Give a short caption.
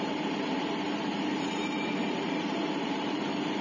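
Industrial machinery running with a steady hum made of several held tones.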